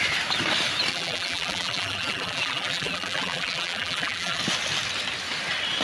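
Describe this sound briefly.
A herd of pigs rooting through a rubbish heap: dense crackling and rustling of plastic and litter as they nose through it and chew.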